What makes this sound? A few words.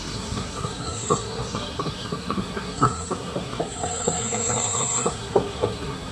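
birds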